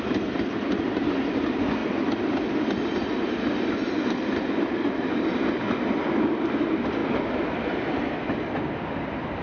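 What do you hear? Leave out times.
Steam locomotive whistle.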